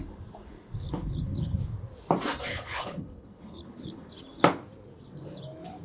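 A knife cutting raw meat on a wooden cutting board, with three sharp knocks of the blade on the board, the loudest about four and a half seconds in. Small birds chirp in the background.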